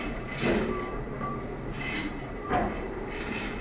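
Large engine lathe running, turning a steel crane rope drum, a steady mechanical noise with louder rasping swells that come back about every second and a half.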